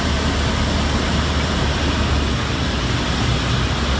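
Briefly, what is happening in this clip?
Ultralight aircraft's piston engine and propeller running, heard inside the cockpit with rushing air noise.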